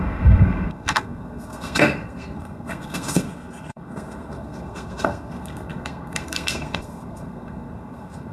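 Small kitchen knife slicing strawberries on a wooden cutting board, the blade knocking sharply on the board a few times. Later come lighter clicks and crinkles of plastic packaging being handled.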